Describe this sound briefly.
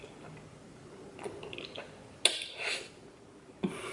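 A person eating chewy rice-cake noodles: soft mouth clicks and chewing.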